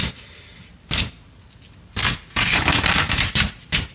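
A glossy paper flyer page being turned by hand. There are a couple of short rustles, then a longer stretch of crinkling and rustling in the second half.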